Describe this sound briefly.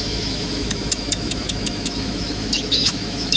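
Outdoor garden ambience: a steady high-pitched pulsing trill over a low hum.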